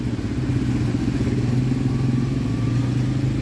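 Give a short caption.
ATV engine running steadily while under way.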